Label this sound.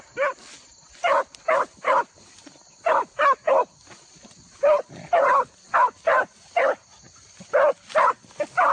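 dog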